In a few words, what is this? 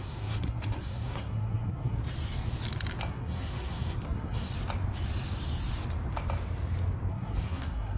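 spray can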